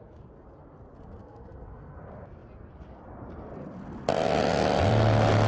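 An A-10 Thunderbolt II's jet engines grow slowly louder as it approaches. About three and a half seconds in, a sudden very loud ripping burst of fire from its GAU-8 Avenger 30 mm Gatling cannon begins, the gun's BRRRT settling into a low steady buzz for the last second.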